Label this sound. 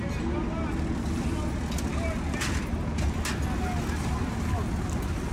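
fire truck engine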